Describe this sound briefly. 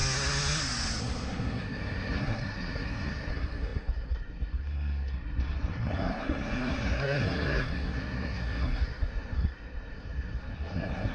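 Motocross bike engine heard from on board, revving up and falling back over and over as the rider works the throttle and shifts gears, over a steady low rumble of wind noise on the microphone.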